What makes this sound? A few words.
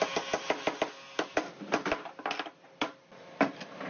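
power tool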